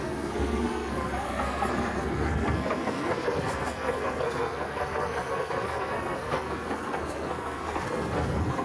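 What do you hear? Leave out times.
Bulldozer at work: its diesel engine running hard under load while the steel crawler tracks clatter.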